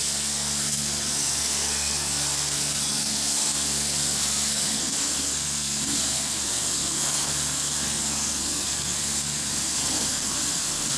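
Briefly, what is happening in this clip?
Self-service car-wash pressure wand spraying water onto a car's bodywork.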